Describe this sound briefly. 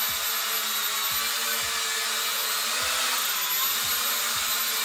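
E88 Pro mini quadcopter's motors and propellers whining steadily as it hovers, the pitch shifting slightly as it manoeuvres.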